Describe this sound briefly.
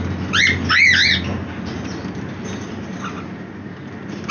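Cockatiels chirping.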